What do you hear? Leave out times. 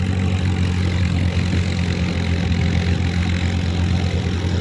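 Sonalika DI-50 RX tractor's diesel engine running steadily while pulling a rotary tiller through a field. It grows louder as the tractor comes closer.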